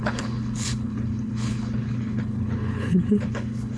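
Soft wet clicks of a cat licking a person's fingers over a steady low hum, with two short low sounds in quick succession about three seconds in.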